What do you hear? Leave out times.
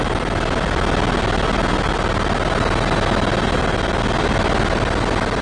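Helicopter engine and rotor running steadily, heard from inside the cabin: a constant drone with a few faint steady tones above it.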